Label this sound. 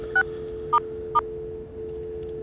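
telephone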